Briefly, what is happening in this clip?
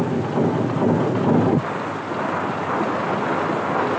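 Early stationary diesel engine running: a dense, rapid mechanical clatter.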